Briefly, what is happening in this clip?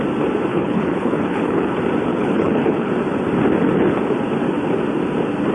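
Honda motorcycle riding at road speed: steady engine and wind rumble.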